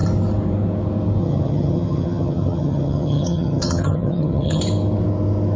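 Glass bowl and steel spoon clicking and scraping against a glass baking dish as a sautéed vegetable mix is tipped out and spread, a few short clicks mostly around three and a half to four and a half seconds in, over a steady low hum.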